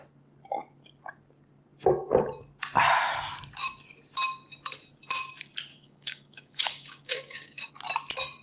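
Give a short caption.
Close-miked chewing and mouth noises.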